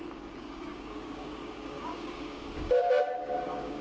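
Steam locomotive whistle: one blast of about a second, starting about three seconds in.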